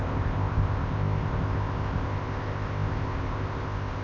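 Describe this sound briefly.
Steady outdoor traffic noise: a continuous low road rumble with no distinct events.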